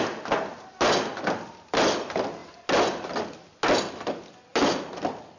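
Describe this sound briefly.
A squad of soldiers marching in step on a wooden boardwalk.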